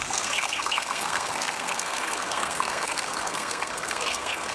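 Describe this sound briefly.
A steady rush like running water, with many short bird chirps over it.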